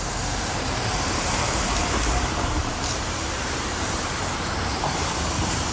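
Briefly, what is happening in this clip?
City street traffic: a steady low rumble of vehicles.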